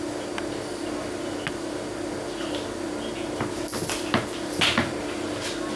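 Bengal kittens playing with a fabric toy on a hard floor: a sharp click near the middle, then short scuffling scrapes about two thirds of the way through, over a steady low hum.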